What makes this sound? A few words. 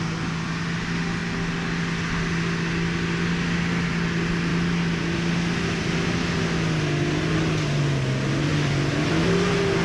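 car engine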